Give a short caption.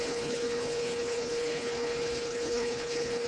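Pagani 2550 plastic granulator for polyethylene running with its cyclone conveying blower: a steady whirring noise with a constant hum.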